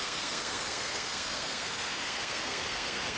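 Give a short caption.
Steady rush of air over an onboard camera on a scale model Kirby Gull glider in flight, with a high whistle.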